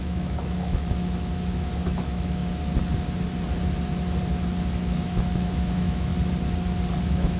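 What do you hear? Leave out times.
Steady low background hum with a faint higher tone held throughout, and a handful of light clicks and taps as small metal motor-brush parts are fitted by hand.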